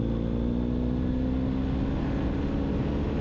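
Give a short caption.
BMW R1250GS's boxer-twin engine through an SC-Project SC1-R GT exhaust, running under way with wind rush.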